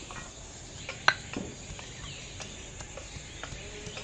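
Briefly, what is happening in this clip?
Knife blade chopping garlic cloves on a chopping board.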